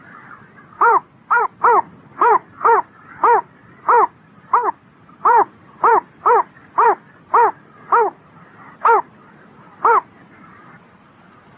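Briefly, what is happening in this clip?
A bittern giving a long series of short, harsh calls, each dropping slightly in pitch.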